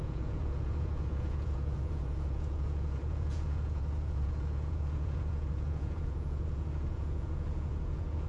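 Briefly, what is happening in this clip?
Peterbilt semi truck's diesel engine running steadily at cruising speed, with a constant low drone of engine and road rumble.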